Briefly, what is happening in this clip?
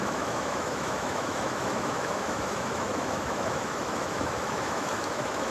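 River water rushing steadily over rocks and through a small rapid.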